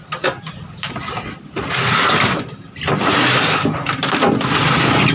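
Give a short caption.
A heavy CRT television being handled and swivelled round on a work surface: a few knocks.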